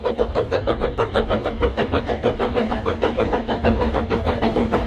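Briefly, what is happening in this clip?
Ffestiniog double Fairlie Merddin Emrys and George England loco Welsh Pony hauling a train. Their exhaust beats come rapidly and grow steadily louder as the locomotives approach.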